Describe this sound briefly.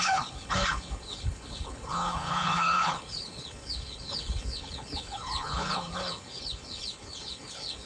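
Farm poultry calling.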